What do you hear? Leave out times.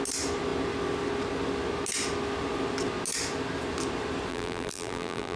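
VC Edge Interface custom folding knife being flipped open and snapped shut over and over. There are six sharp metallic clicks, several of them doubled, as the blade locks open or drops closed. A steady low hum runs underneath.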